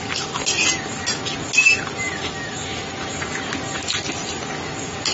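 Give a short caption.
Metal fork clinking and scraping against a plate while twirling egg chow mein noodles: faint, irregular clicks, some with a short ring.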